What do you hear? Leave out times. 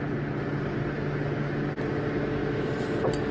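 Steady mechanical hum of a room appliance running.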